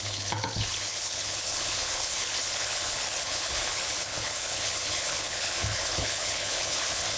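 Blended spice paste hitting hot oil and caramelised brown sugar in a frying pan, sizzling loudly from about half a second in, with a few light knocks of a wooden spatula against the pan.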